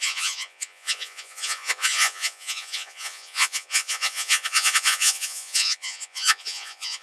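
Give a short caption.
Clear plastic protective film being peeled off a 3D printer's glass panels and crumpled by hand.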